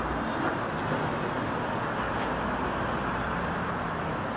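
Steady street traffic noise, an even hiss and rumble of vehicles with no distinct events.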